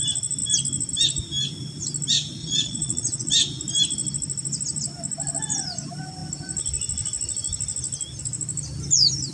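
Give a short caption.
Oriental white-eyes (pleci) calling.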